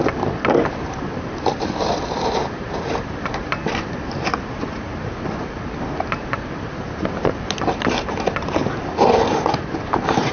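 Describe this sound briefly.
Fingernails picking at and peeling packing tape off a cardboard box: irregular scratches, clicks and short tearing sounds.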